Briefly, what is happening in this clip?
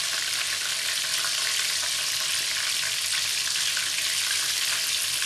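Breaded chicken pieces frying in hot oil in a pan: a steady, even crackling sizzle. The chicken is still cooking toward golden brown, a few more minutes from done.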